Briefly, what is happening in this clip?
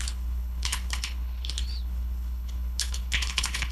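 Computer keyboard typing in several quick bursts of keystrokes with short pauses between them, over a faint steady low hum.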